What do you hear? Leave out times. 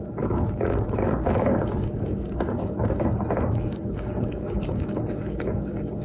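Wire whisk stirring powdered sugar and milk into a glaze in a glass bowl: soft, uneven scraping with light clicks of the wires against the glass. A single thump.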